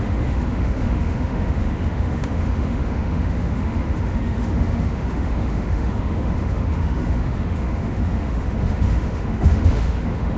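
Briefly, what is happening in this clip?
Steady low rumble of a motorhome cruising at highway speed, heard inside the cab: engine and drivetrain drone with tyre noise on wet pavement.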